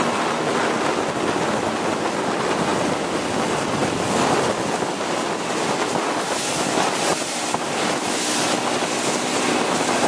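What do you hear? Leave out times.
Outboard motors running at speed across open water, with wind buffeting the microphone and water rushing past the hull.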